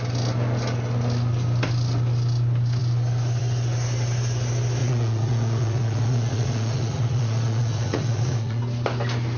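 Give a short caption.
Electric key-duplicating machine cutting a key: its motor hums steadily while the cutter grinds into the key blank.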